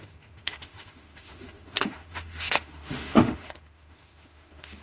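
Newspaper rustling and dry kibble scattering as a hand spreads cat food, in a few short bursts. The loudest comes about three and a half seconds in.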